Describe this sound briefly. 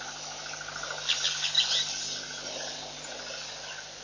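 Wild birds calling at a waterhole.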